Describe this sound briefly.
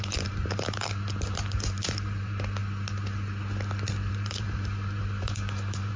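Fingernails clicking and scraping on the plastic wrapper of a surprise ball.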